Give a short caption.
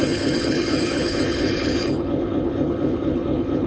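Radio-controlled Lesu hooklift truck model running with a steady mechanical hum.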